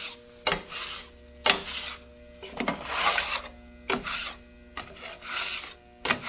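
A scraper worked across the flat top griddle's cooking surface in about ten short, irregular strokes, scraping off stuck-on debris.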